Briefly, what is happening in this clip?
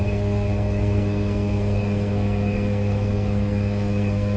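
Steady electrical hum of a high-voltage substation's power transformer and switchyard: a deep, even mains hum with a buzzy stack of overtones and a faint high whine above it.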